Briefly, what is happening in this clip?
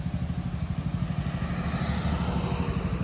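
Road traffic on a city street: a steady low rumble of engines and tyres.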